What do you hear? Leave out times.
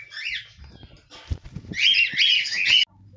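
Cockatiels calling: short squawky chirps.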